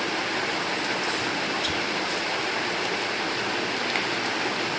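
Steady background hiss with a few faint light ticks of cardboard being handled and folded.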